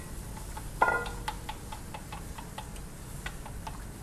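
Wooden chopsticks stirring diced scallops in boiling water, tapping against the hammered aluminium pot in a string of small ringing clicks, with one louder knock about a second in, over a low steady rush.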